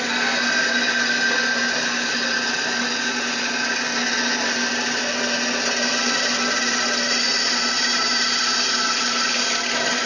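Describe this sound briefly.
Bandsaw running and cutting wood.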